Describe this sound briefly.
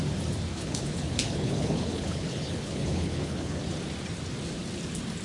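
Thunderstorm.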